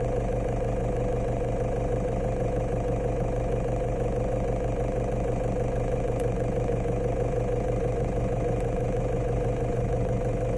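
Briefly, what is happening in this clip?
A motor running at a steady, unchanging speed: a constant mechanical hum that holds one pitch throughout.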